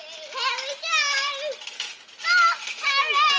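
Young children's high-pitched shouts and calls as they play, one drawn out for about half a second halfway through.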